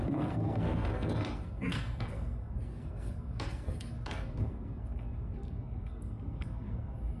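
Thumps and rustling as a person sits back into a leather office chair, followed by a few soft clicks.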